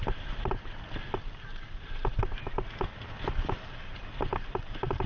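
A bicycle rattling and clattering as it rides over a bumpy dirt and gravel trail: irregular sharp clacks, often in quick clusters, over a steady low rumble of tyres and wind.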